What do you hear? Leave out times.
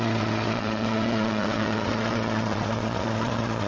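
Ford F-250 monster truck's engine running at a steady low speed as the truck rolls slowly, a constant low hum.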